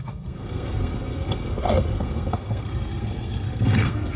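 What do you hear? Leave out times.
Sharp plastic clicks and knocks from steering column switch and trim parts being handled and fitted.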